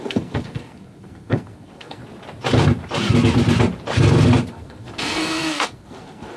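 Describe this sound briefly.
Cordless drill backing screws out of a cedar table in several short runs, its motor whine starting and stopping and rising and falling in pitch.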